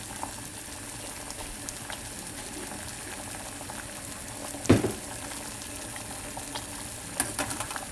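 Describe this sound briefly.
Saucepan of water at a rolling boil: a steady bubbling hiss.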